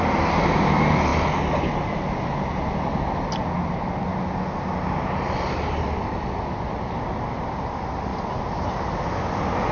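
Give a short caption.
City road traffic at an intersection: cars and motor scooters running and passing in a steady mixed hum.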